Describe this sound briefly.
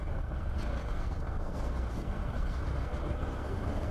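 Hero Xpulse 200 motorcycle's single-cylinder engine running steadily while the bike rides along a grassy off-road trail.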